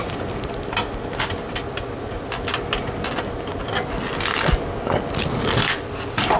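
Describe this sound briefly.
Hand screwdriver with a T10 Torx bit backing small screws out of the radio's sheet-metal CD-player frame.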